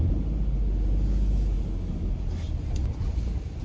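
Car engine and road rumble heard from inside the cabin as the car rolls forward at low speed. The deep rumble is strongest for the first two seconds or so, then eases.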